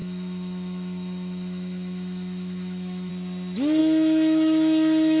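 Brushless 2206 2150 kV quadcopter motor spinning a 6x4.5 propeller on a thrust stand, driven by a LittleBee 20A ESC: a steady whine at about 6,900 rpm that steps up sharply in pitch and loudness about three and a half seconds in as the throttle is raised to about 11,000 rpm.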